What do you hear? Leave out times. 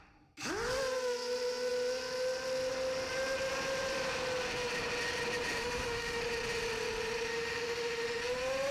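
MB Epic Mini quadcopter's four brushless motors and propellers whining in flight, as picked up by its onboard camera.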